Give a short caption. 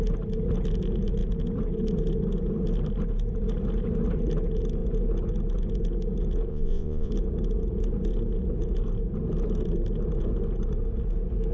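Steady wind and road rumble on a bike-mounted camera's microphone as a bicycle rides over asphalt at about 37 km/h, with a constant fast clatter of small rattles and ticks from the mount over the rough surface.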